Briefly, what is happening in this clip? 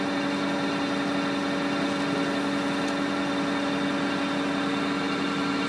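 Tractor-powered Logger firewood processor running steadily, its engine and hydraulics giving a constant drone, with a lower hum swelling in a few times as it works.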